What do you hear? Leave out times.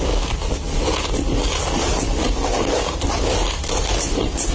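Matcha-dusted shaved ice crunching and crackling as it is chewed, in many quick crackles, with a spoon scraping and scooping through the shaved ice in the bowl, over a steady low hum.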